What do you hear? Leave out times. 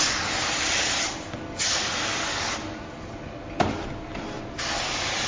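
Spray wand on a hose misting water onto a car's door window glass to wet it for tint film.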